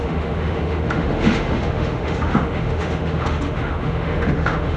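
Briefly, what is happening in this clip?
Scattered small clicks and taps as German Shepherd dogs and puppies move about, over a steady low hum.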